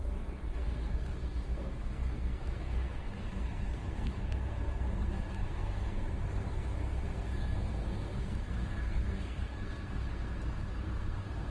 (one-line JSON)
{"title": "Fuengirola, España - Maquina de hielo de la lonja / Fish market ice machine", "date": "2012-07-18 06:30:00", "description": "Ruido de la maquinaria / Noise of the machinery", "latitude": "36.54", "longitude": "-4.62", "altitude": "2", "timezone": "Europe/Madrid"}